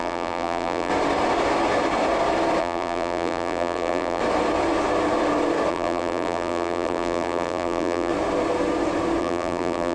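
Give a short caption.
10 HP Spencer Orgoblo pipe-organ blower and its electric motor coasting down after being switched off. A steady hum and rush that slowly sinks in pitch and fades.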